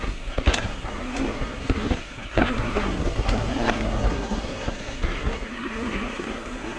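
Mountain bike riding fast down a dirt trail: a steady rumble and rattle from the tyres on dirt and the bike shaking over the bumps. A few sharp knocks stand out, one just under a second in, one near the middle and one near the end.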